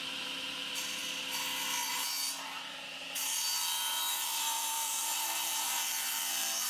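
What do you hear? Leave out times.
A single knock.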